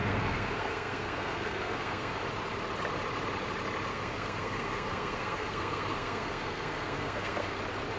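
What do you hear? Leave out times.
International DuraStar 4300's diesel engine idling steadily, heard from inside the cab.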